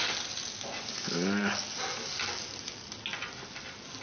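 Wooden chopsticks clicking and scraping as they fumble at steamed dumplings on a metal-rimmed tray, a few sharp clicks over a steady crackling hiss. A short hummed "mm" comes about one and a half seconds in.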